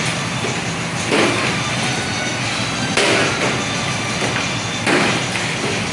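Busy kitchen din: a steady rush of fans or machinery with three sharp knocks, evenly spaced about two seconds apart, as flatbread dough is worked with a metal rolling pin on a steel counter.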